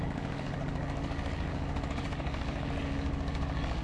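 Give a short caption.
Robinson helicopter on a slow, steep approach to land, its steady rotor and engine drone growing gradually louder as it comes nearer.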